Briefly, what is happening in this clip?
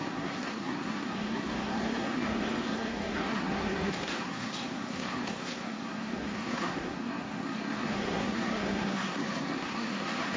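Petrol garden branch chipper-shredder running steadily while leafy branches are fed into its hopper.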